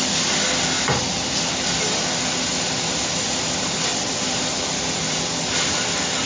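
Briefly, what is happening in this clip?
Freshly flipped steaks sizzling steadily in a non-stick griddle pan, with a few sharp clicks as a plastic slotted spatula presses and shifts them against the pan.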